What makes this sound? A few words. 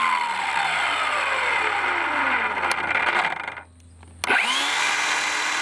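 circular saw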